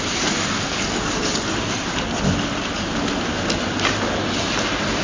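Steady, even outdoor hiss with no distinct events, with a brief faint low sound about halfway through.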